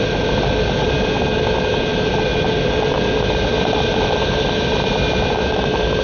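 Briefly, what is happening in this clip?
Caterpillar gas turbine of a Sanger race boat running steadily: a jet-like whine of several high, constant tones over a broad rush of noise.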